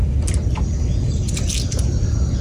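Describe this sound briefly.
Outdoor ambience of small birds chirping.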